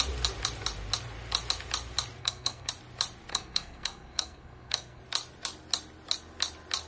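Wooden woodpecker toy pecking as its lever is worked by hand: the plywood bird's beak taps the upright wooden post in a quick, somewhat uneven series of sharp clicks, about three to four a second.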